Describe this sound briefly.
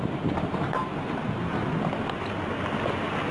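Steady rumbling outdoor noise of vehicles.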